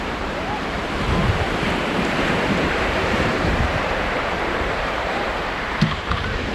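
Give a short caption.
Wind buffeting the microphone over the steady wash of small waves on a sandy shore, with a few brief knocks.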